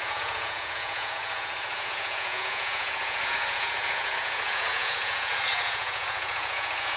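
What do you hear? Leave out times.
Large vertical band saw running and ripping lengthwise through a rain tree log, a steady, loud, high-pitched hiss of the blade in the wood.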